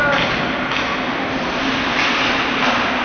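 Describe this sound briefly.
Ice hockey play in an arena: skate blades scraping, sticks and puck clacking, and players' and spectators' voices calling out, over a steady low hum.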